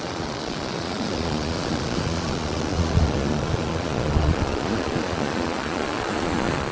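Steady rush of sea surf on the beach mixed with wind on the microphone, with a few low gusts buffeting it; the sound cuts off suddenly near the end.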